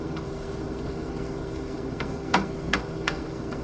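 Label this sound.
cooking meat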